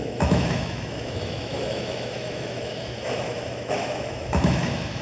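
Electric 2wd RC stadium trucks racing on an indoor dirt track: a steady noise of motors and tyres in a large hall, with two thuds, one about half a second in and one near the end.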